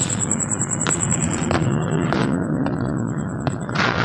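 A cricket trilling in a fast, high pulse, over a low steady hum. Several sharp clicks and a short rustle near the end cut in.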